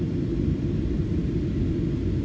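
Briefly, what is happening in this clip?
Steady low rumble inside the cabin of a Southwest Airlines Boeing 737 on approach: jet engine and airflow noise heard from a window seat.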